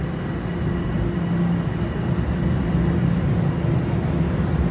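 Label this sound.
subway train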